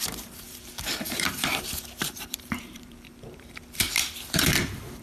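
Self-adjusting wire stripper squeezed on an insulated wire and stripping it: a few light clicks about a second in, then a quick run of sharp, loud clacks near the end as the tool grips, pulls off the insulation and snaps open.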